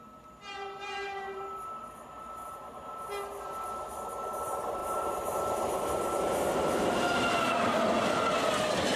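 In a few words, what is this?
freight train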